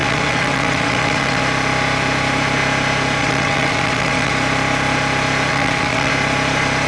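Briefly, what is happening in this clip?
Generator engine running at a steady, unchanging speed.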